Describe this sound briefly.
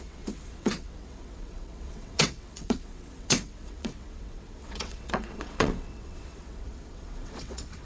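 Irregular knocks and clicks as a metal stepladder is handled and climbed and a high wardrobe cupboard door is opened.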